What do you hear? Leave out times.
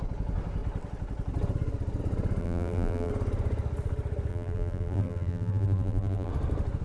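Royal Enfield Classic 350's single-cylinder engine running with an even exhaust beat as the bike rides off slowly over gravel.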